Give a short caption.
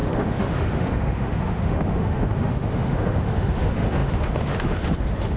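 Wind buffeting the microphone of a phone carried on a moving motorcycle: a steady, loud low rumble of wind noise.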